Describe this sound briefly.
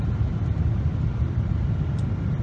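Steady airliner cabin noise on approach: a constant low rumble of engines and airflow, with a faint steady whine above it.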